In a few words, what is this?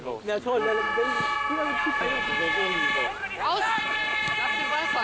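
horn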